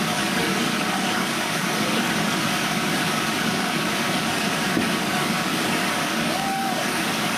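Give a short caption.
Ground fountain firework hissing steadily as it throws up a column of sparks.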